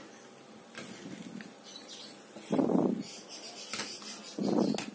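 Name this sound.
toy car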